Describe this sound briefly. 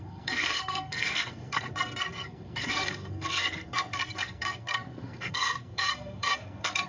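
Trowel scraping and smoothing wet cement in quick repeated strokes.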